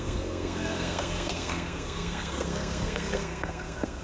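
A motor vehicle engine idling steadily with a low hum. A few light clicks sound over it, and one sharper click comes near the end.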